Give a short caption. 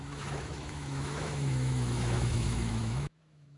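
Jet ski engine revving up and down as it runs across the water, its pitch rising and falling repeatedly.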